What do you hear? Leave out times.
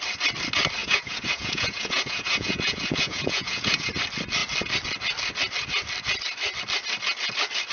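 Agawa Canyon Boreal21 folding bow saw cutting through a fallen birch log.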